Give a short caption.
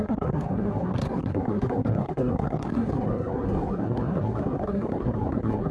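Police car siren in a fast yelp, its pitch sweeping up and down rapidly and without a break, over the rumble of the car's engine and tyres.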